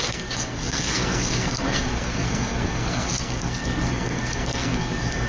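Plastic wrapping and foam packing rustling and crinkling as printer parts are handled, with a few light clicks.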